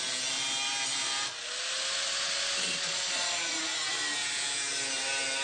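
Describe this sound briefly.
Power tool cutting into a sheet-steel firewall, running steadily with a high motor whine.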